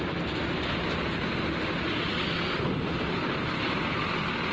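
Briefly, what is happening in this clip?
Large coach bus engine running as the bus drives slowly over the steel ramp and onto a ferry's vehicle deck, with tyre noise on the metal deck, a loud steady din.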